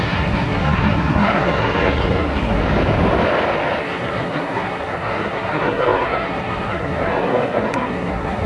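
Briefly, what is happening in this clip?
Airbus A321-231's two IAE V2500 turbofans at high thrust on a takeoff roll.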